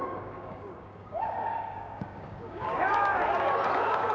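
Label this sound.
shouting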